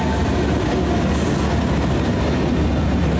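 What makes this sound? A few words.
freight train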